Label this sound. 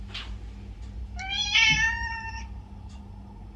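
cat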